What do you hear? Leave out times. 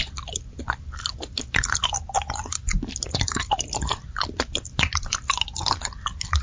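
Close-miked chewing of soft, fudgy planet chocolate: a dense run of sticky, wet mouth clicks and smacks.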